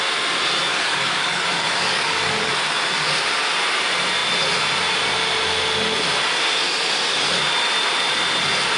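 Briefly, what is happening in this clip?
A steady, loud motor noise with a high whine, and over it a cordless drill's motor speeding up and stopping in short runs as it countersinks holes in a black metal plate.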